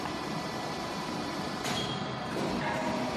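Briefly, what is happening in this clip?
Hydraulic baler's power unit running with a steady, many-toned hum while the press cycles.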